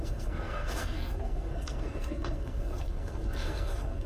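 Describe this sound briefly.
Eating sounds at a table: scattered light clicks of spoons against bowls, with chewing and sipping of beef broth, over a steady low rumble.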